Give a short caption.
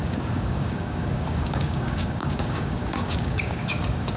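Tennis rally on a hard court: a series of sharp, irregular pops from the ball being struck by rackets and bouncing.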